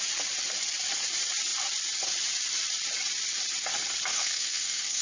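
Diced onion with a green chile and dried chiles de árbol sizzling in hot oil in a frying pan, stirred with a wooden spoon: a steady frying hiss with a few short clicks. The onion is in its first stage of frying, not yet translucent.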